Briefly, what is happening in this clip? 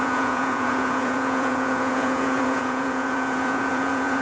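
Seibu New 101 series electric train running at a steady speed, heard from inside its leading motor car. Its loud traction motors give a steady whine in several pitches over the rushing noise of wheels on rail.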